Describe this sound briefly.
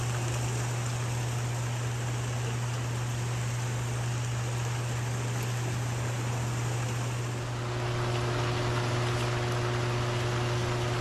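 Steady rushing of churning water in a dam's tailrace, with a constant low hum underneath.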